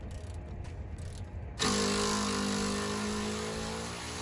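A motor starts abruptly about one and a half seconds in and runs for about three seconds, its pitch sagging slightly as it fades.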